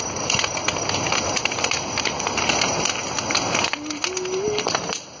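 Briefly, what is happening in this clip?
Wood-and-branch bonfire crackling, with many irregular sharp pops and snaps.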